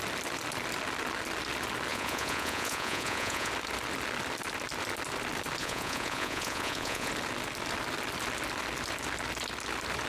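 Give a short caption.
Soft rain falling steadily: an even hiss with many separate drops ticking sharply through it.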